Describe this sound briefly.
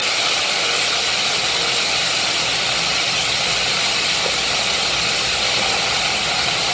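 Chicken wings frying in hot oil in a cast-iron skillet, a steady sizzle.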